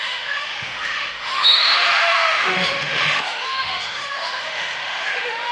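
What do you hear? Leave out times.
Indoor arena crowd noise at a volleyball match.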